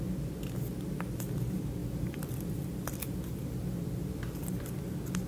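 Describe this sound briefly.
Origami paper rustling and crackling with scattered small ticks as it is folded and creased by hand, over a steady low hum.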